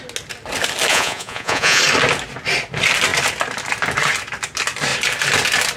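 Small plastic jewelry packets crinkling and rustling as they are handled, in an irregular run of crackles with the loudest stretch about one and a half seconds in.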